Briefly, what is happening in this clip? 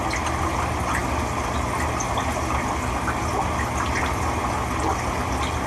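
Aquarium water trickling and bubbling steadily over a low hum.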